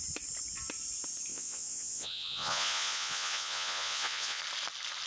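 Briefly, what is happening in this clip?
Insects shrill steadily, broken by a few short knocks and clicks.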